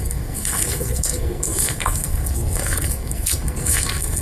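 Hands squeezing and mixing raw chicken strips in a lemon-juice-and-salt marinade in a stainless steel bowl: soft wet squishing with scattered, irregular small clicks.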